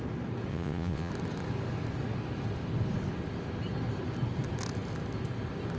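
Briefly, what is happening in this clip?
Steady engine and tyre noise of a car driving on a motorway, heard from inside the cabin.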